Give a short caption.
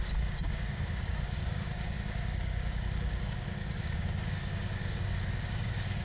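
ATV engine idling steadily.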